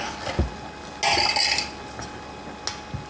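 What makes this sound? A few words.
cookware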